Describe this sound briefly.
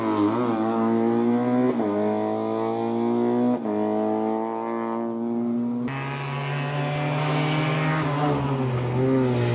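Fiat 500-bodied slalom race car's engine revving hard, its pitch climbing and dropping again and again as the car accelerates, shifts and lifts off through the course.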